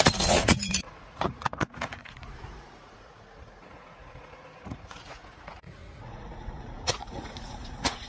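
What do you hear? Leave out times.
A car tyre rolls over and crushes things.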